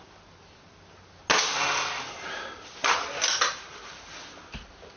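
Stoeger RX20 S2 break-barrel air rifle firing a single shot, a sharp report about one and a half seconds in that fades over about a second. About a second and a half later come a few quick clicks and knocks close together.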